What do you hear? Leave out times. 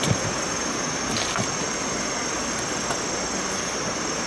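Insects chirring steadily on one high pitch over a soft background hiss. A few sharp clicks and knocks break in.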